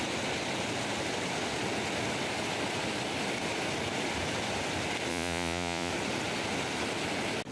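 Fast, shallow mountain river rushing over stones: a loud, steady rush of water that cuts in just after the start and stops abruptly near the end.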